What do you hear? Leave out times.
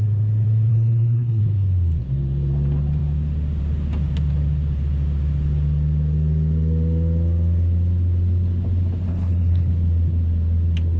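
Honda Civic EK coupe driving, its engine and road noise a steady low drone.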